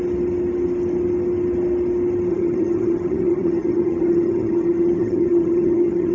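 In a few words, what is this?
machine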